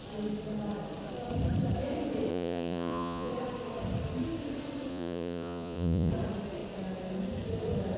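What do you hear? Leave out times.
Razor clams sizzling in hot olive oil in a frying pan as they cook open, a steady, quiet hiss.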